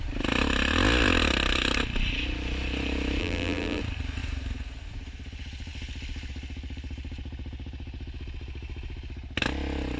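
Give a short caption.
Suzuki LT-Z 400 quad's single-cylinder four-stroke engine running under varying throttle, its pitch rising and falling with the riding.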